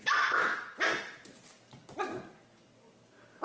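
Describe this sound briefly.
A small puppy's play barks, short and sharp.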